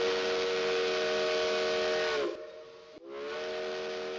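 Steam locomotive chime whistle blowing two long blasts over a steady hiss of steam. The first blast dips in pitch as it cuts off about two and a half seconds in, and the second starts a moment later and slowly fades.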